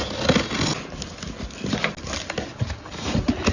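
A cardboard shipping box being opened: scissors slicing through the packing tape, then the cardboard flaps rustling and a shoebox being handled, with scattered light knocks and taps.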